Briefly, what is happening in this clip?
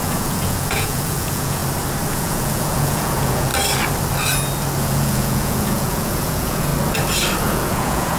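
Crepe sizzling on a round hot crepe griddle, a steady hiss.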